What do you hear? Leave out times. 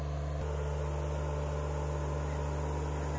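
Engine of a Shaktiman Protector 600 self-propelled boom sprayer running steadily as it drives along the crop rows spraying, growing louder as it comes closer.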